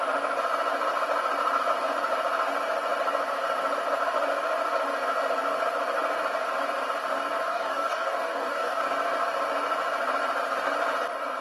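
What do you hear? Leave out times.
NGF-110 benchtop milling machine driving a homemade slotting head as it cuts internal gear teeth in steel: steady mechanical running with a clattering, scraping rattle.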